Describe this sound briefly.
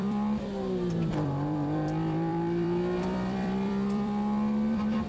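Honda Beat's 656 cc three-cylinder engine revving hard in the low gears, heard from inside the cabin.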